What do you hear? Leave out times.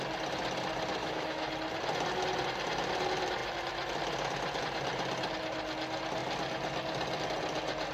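Veritas Automatic 8014/3 semi-industrial sewing machine running steadily, stitching a decorative pattern stitch, with a steady hum under the rapid needle action.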